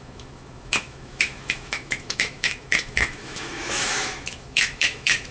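Finger snaps close to the microphone: an uneven run of about a dozen sharp snaps, the loudest a little past the middle, broken by a short soft hiss before the last few.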